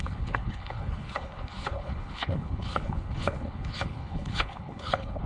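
Kitchen knife chopping red onion on a wooden cutting board, with sharp, even strokes about two a second.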